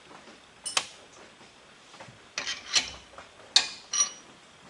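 A few sharp metallic clinks and taps, some ringing briefly, as a stainless-steel elbow fitting on the engine is turned and tightened with a socket tool. The loudest clink comes just before four seconds in.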